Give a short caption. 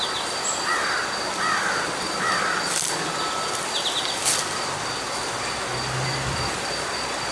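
Insect chirping: a steady high trill of evenly spaced pulses, cricket-like. A few sharp clicks stand out.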